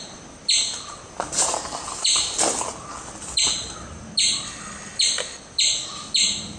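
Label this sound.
bird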